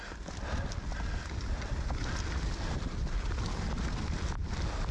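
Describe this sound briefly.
Mountain bike riding fast over a rough dirt trail: tyres rumbling on the ground, with constant rattling and clattering from the bike over bumps and roots, and wind buffeting the microphone.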